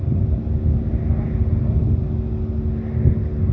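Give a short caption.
Wind buffeting an outdoor microphone in a low, gusty rumble, over a steady mechanical hum of several fixed tones.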